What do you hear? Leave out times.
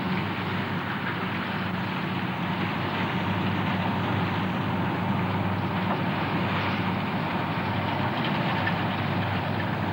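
Heavy ore-handling machinery running: a steady mechanical noise with a constant low hum, unchanging throughout.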